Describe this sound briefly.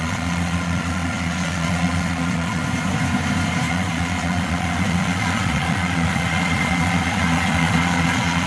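Yanmar AW82 combine harvester's 82-horsepower diesel engine and threshing drum running steadily under load while it cuts rice, a dense low rumble with a steady whine on top.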